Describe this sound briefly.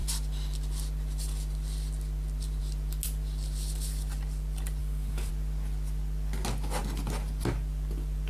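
Small wooden puzzle pieces being handled: sparse sharp clicks and taps, four of them louder than the rest, with light scraping and rustling in between, over a steady low hum.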